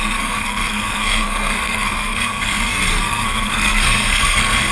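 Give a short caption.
BMW Z4 Coupé's straight-six running steadily at cruising speed, with tyre roar and wind rushing over a microphone mounted outside the car by the door mirror. The engine hum stays even, with only small swells in level.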